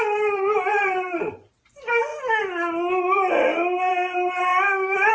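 Husky howling: two long, drawn-out howls. The first ends with a falling slide about one and a half seconds in. The second starts about two seconds in and runs to near the end, going briefly rough in the middle.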